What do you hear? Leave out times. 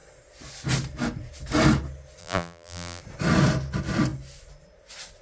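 Plastic cricket enclosures being handled.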